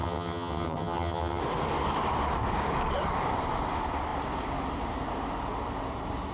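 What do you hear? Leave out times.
Street traffic: cars passing, a steady road noise that swells and fades, with a few sharp clicks and knocks.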